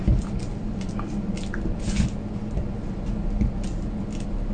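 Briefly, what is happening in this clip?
Paper being handled on a craft card board.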